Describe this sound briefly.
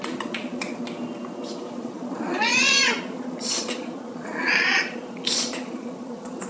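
Black domestic cat meowing.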